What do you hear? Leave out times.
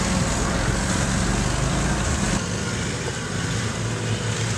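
Small engine of a tracked amphibious 8x8 ATV running steadily as the machine crawls through mud and water.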